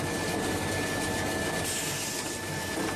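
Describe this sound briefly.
Automatic jumbo toilet-paper roll cutting machine and its conveyor running.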